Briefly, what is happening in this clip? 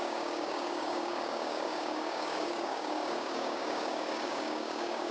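Airboat engine and propeller running steadily while the boat moves slowly, a loud, even drone with a steady low hum in it.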